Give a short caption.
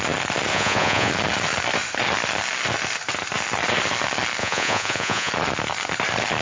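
MIG welding arc on mild-steel strip, set at about 154 amps, with a dense steady crackle.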